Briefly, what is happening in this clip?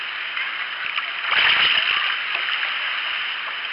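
Sea water hissing and splashing along a moving kayak's hull as it is paddled.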